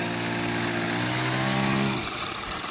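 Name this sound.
model airplane engine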